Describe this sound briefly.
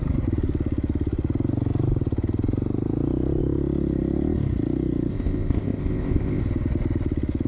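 Motorcycle engine running steadily under load, with short knocks and rattles scattered throughout.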